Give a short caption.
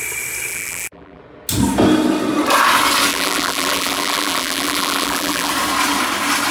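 Ceiling exhaust fan running with a steady hiss and a faint whine.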